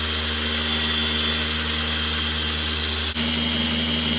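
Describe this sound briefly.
Dual-action polisher running steadily with a microfiber cutting disc, buffing a plastic headlight lens with polishing compound: a steady motor hum with a high whine.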